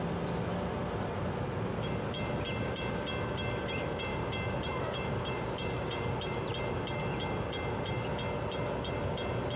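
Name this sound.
crossing bell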